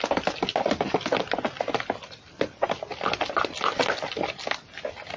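Metal spoon beating a thin flour batter by hand in a plastic bowl: rapid, irregular clicks and knocks of the spoon against the bowl, pausing briefly about halfway through.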